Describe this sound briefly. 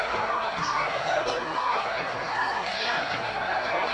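Live basketball game sound: a ball bouncing on the court under steady crowd noise and voices.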